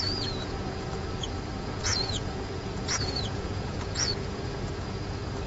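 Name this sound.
kingfisher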